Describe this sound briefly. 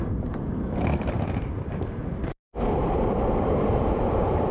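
London Underground train running on the rails: a steady noise, with most of its weight low down.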